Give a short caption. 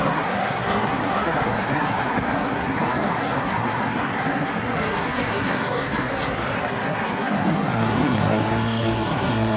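Freight train of CSX coal hopper cars rolling steadily past, a continuous rumble and hiss of steel wheels on rail.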